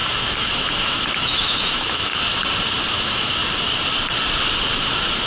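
Steady hiss of rain falling on a shallow creek, with a few sharp ticks of raindrops striking the camera.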